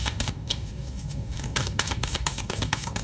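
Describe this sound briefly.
A deck of oracle cards being shuffled by hand: a run of irregular soft clicks and flicks, over a low steady hum.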